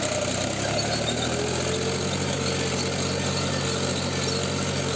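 Mahindra 265 DI tractor's three-cylinder diesel engine running steadily under load while pulling a nine-tine spring cultivator through the soil. A faint high whine comes in about two seconds in.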